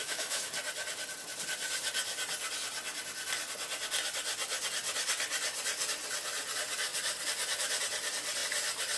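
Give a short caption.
Graphite pencils scratching on paper.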